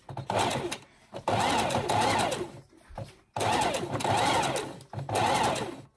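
Electric domestic sewing machine running in several short bursts with brief pauses between them, its motor winding down at the end of each burst, as the stitching is guided bit by bit around a curved seam.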